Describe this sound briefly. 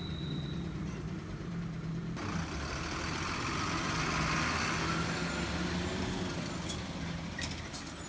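Engine of a Rokko mountain route bus running close by.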